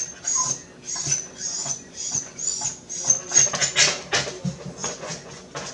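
A dog chewing and smacking on food close to the microphone, about three wet chews a second, with a louder crunching stretch about three and a half seconds in.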